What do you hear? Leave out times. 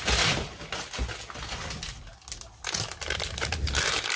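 Plastic packaging crinkling and rustling as it is handled, on and off in irregular stretches.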